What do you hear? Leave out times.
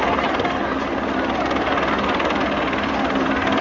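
Helibras H-50 Esquilo (AS350 Écureuil) single-engine turbine helicopter hovering, its main rotor and turbine giving a steady, unbroken drone.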